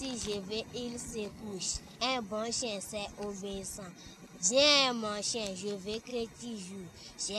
Avepozo, Togo, rec feb. 1984
6 year old Marie is reciting a french text learned in school